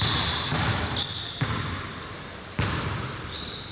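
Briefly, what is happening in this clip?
Basketball players' sneakers squeaking on the gym floor, several short high squeals in a row, with a basketball bouncing and thumping on the court a few times.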